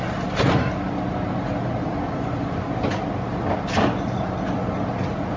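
Refrigerator's top freezer door being opened and things handled inside: two sharp knocks about three seconds apart over a faint steady hum.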